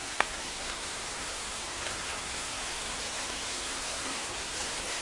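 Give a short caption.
Steady rushing hiss of flowing water from a stream or waterfall, with a few faint footsteps on the path.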